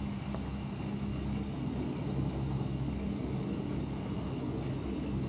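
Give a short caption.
Steady low hum and rumble inside a Hakone Ropeway gondola cabin as it travels along the cable.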